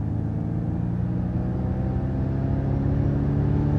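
Extended-range all-wheel-drive Ford Mustang Mach-E accelerating hard, heard inside the cabin: a hum from the electric drive that climbs slowly in pitch and gets a little louder, over steady road and tyre rumble.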